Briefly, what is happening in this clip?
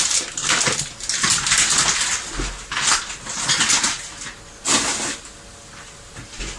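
Irregular rustling and handling noise of things being moved about on a kitchen counter.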